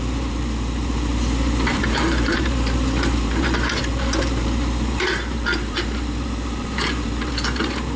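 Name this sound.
excavator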